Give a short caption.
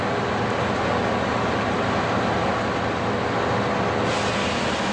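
Sawmill machinery running: the log carriage feeds a log along its track into the head saw, a loud continuous mechanical din with steady hum lines.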